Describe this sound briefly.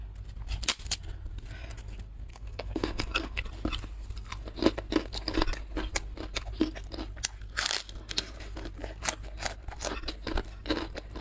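Close-miked mouth sounds of a person eating beef meatball soup with krupuk crackers: wet chewing and crunching with many small irregular clicks and crackles.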